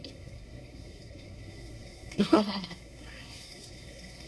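A steady low machine hum with a few faint clicks, and a short voiced sound from a person eating, an 'mm'-like murmur, about two and a half seconds in.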